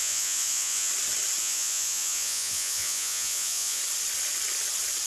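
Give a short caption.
Garden hose nozzle spraying a steady jet of water onto grass.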